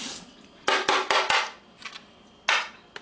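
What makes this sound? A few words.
kitchen faucet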